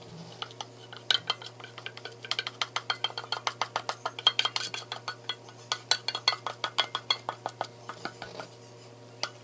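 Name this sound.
mixing bowl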